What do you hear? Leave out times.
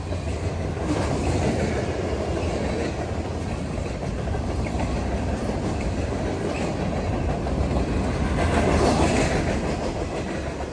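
Freight cars of a BNSF train rolling past at speed, steel wheels running on the rails.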